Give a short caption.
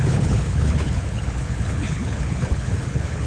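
Steady engine and cabin rumble of an old Mahindra 4x4 jeep, heard from inside while it drives along a rough dirt track.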